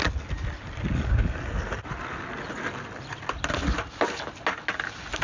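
Skateboard wheels rolling on a concrete drain bank, then several sharp clacks of the board hitting the concrete, the loudest about four seconds in.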